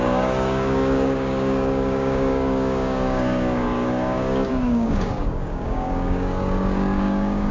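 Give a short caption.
Honda Civic EG's swapped GSR 1.8-litre DOHC VTEC four-cylinder heard from inside the cabin under a full-throttle test pull on a freshly reprogrammed ECU map.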